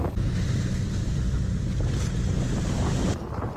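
Motorized outrigger boat running steadily at sea, its engine hum under wind buffeting the microphone and water rushing past the hull. A little past three seconds in the sound drops abruptly to quieter wind and water, with two quick clicks near the end.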